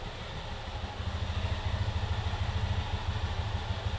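Single-cylinder engine of a custom street motorcycle with a swapped-in engine, idling with a steady, rapid low beat, a little louder from about a second in.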